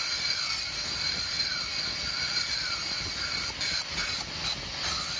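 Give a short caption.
Lathe parting off a metal cylinder liner (sleeve) with a parting tool: a steady, high, slightly wavering squeal from the tool cutting into the spinning sleeve over the running machine.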